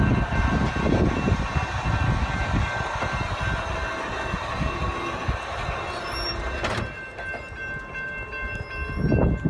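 Railroad grade-crossing warning bell ringing with steady tones, over a low rumble that fades gradually.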